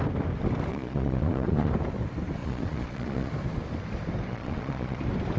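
Strong wind buffeting the microphone: a loud, gusting low rumble with no steady tone.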